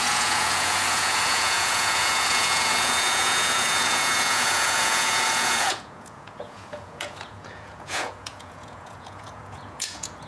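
Cordless drill running steadily at constant speed for about six seconds, its bit opening up the hole in a roller chain's side plate so the half-link's pin will fit through, then cutting off suddenly. A few light clicks follow as the chain and pin are handled.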